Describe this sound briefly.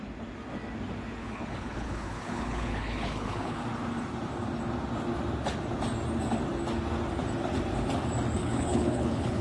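Narrow-gauge diesel locomotive running past with its wagons.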